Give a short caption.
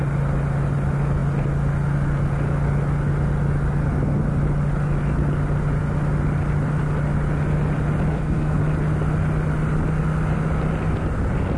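Ducati Scrambler's air-cooled L-twin engine running steadily at highway cruising speed, with wind rushing over the microphone.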